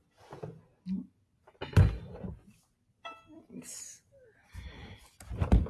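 Violin and bow being handled and settled into playing position: a few scattered soft knocks and rustles, with one brief pitched ring about three seconds in. No sustained bowed notes.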